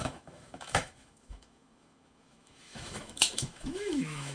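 Knife blade slitting the packing tape on a cardboard box in a few short sharp cuts, then the cardboard flaps pulled open with a rustle and a snap. A voice makes a drawn-out sliding sound near the end.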